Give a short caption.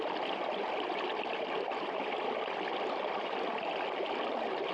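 Small stream running steadily, water rippling and pouring over a low icy ledge, an even rushing wash that does not let up.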